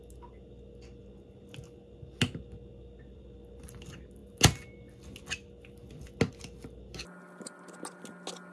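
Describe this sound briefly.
A metal fork mashing boiled eggs against a ceramic bowl.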